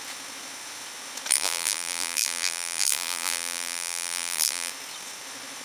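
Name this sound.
paintbrush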